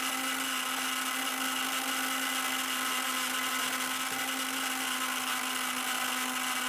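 Toy roto painting (spin-art) machine's small electric motor running steadily, spinning the paint plate: an even, unchanging whir with a constant hum.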